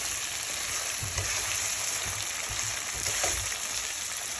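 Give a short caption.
Seasoned oxtail pieces sizzling steadily as they brown in hot oil in a pot, with a few faint pops now and then.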